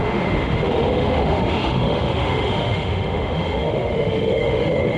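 Jet noise from a twin-engine two-seat F-15 fighter landing and rolling out on the runway: a steady rumble with a steady high-pitched whine over it.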